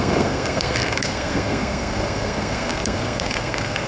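A cigarette lighter being struck to light cigarettes: four short, sharp clicks at uneven intervals.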